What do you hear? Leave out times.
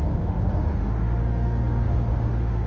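Car driving, heard from inside the cabin: a steady low drone of engine and tyre noise.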